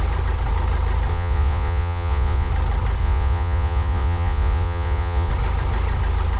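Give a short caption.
Cessna 172's piston engine and propeller running at idle power during taxi, a steady low drone.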